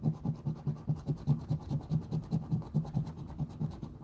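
A coin scratching the coating off a scratch-off lottery ticket in quick, even back-and-forth strokes, about five a second.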